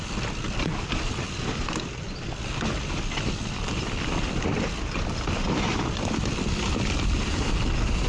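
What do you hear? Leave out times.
Nukeproof Mega enduro mountain bike descending a dirt forest trail: tyre noise over the ground under a steady rush of wind on the microphone.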